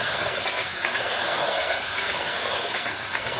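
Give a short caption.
Passenger coaches rolling past, their wheels clattering in an even rhythm over the rail joints.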